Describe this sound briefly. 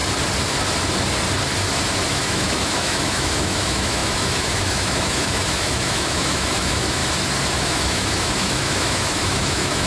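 Tall waterfall pouring into its plunge pool: a steady, even rush of water.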